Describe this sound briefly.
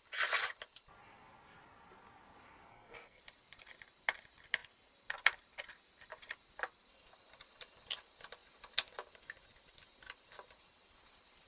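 Hard plastic parts of a BMW E30 heater/air-con housing clicking and tapping as they are handled and fitted together by hand.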